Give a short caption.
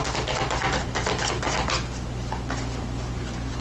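A Cigano fortune-telling card deck being shuffled by hand.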